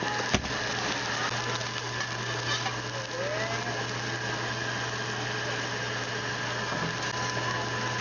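Seafood and green onion pancakes frying in oil on a flat steel griddle, a steady sizzling hiss over a constant low machine hum, with one sharp click about half a second in.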